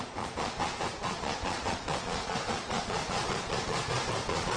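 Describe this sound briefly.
Narrow-gauge steam locomotive working toward the listener.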